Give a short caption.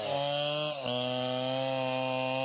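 Stihl chainsaw at high revs cutting into a large log, its engine pitch dipping under load and climbing back again and again.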